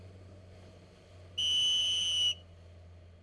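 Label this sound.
whistle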